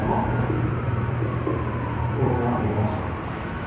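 Indistinct background voices murmuring over a steady low hum.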